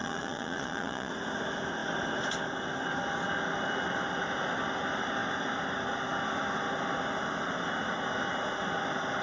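Steady engine drone with a few faint steady tones through it, and one brief click about two and a half seconds in.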